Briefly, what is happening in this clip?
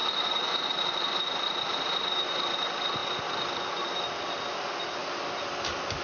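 Kearney & Trecker 3H horizontal milling machine running, its gear cutter feeding dry into a cast iron gear blank.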